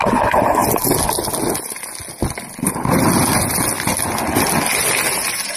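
Loose shale scraping and clattering under a person sliding down a scree slope on their backside. The sharp clatter of stones is loudest in the first second, then gives way to softer scraping and shuffling over the stones that fades near the end.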